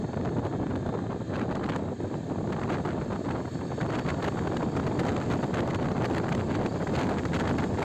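Steady wind buffeting on the microphone of a Yezdi Adventure motorcycle riding at about 40 to 50 km/h, with the bike's engine and road noise under the wind.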